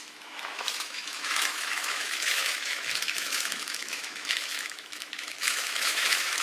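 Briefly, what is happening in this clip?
Thin plastic gloves crinkling, with wet rustling and water sloshing, as blanched tomatoes are handled and peeled in a bowl of ice water.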